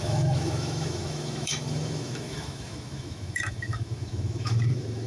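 A few light, sharp plastic clicks and taps, spaced a second or two apart, as a plastic toy fishing rod and its plastic toy fish are handled over a basin of water, over a faint low hum.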